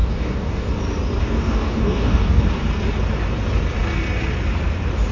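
City road traffic: a steady rumble of cars, vans and buses running along a busy street.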